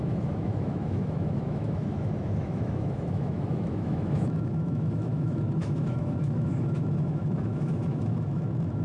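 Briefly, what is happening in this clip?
Steady cabin noise of a Boeing 747-8 in flight, heard from a window seat: the roar of its GEnx engines and the airflow over the fuselage.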